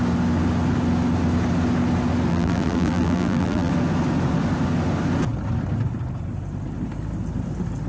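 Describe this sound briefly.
Renault 4CV's small rear-mounted four-cylinder engine running on the move, heard from inside the cabin.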